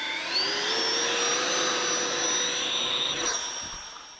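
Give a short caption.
64mm 12-blade electric ducted fan of an RC jet, on a 3500 kV brushless motor, whining at high throttle.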